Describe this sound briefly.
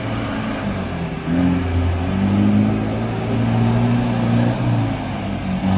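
Off-road 4x4's engine revving up and down over and over.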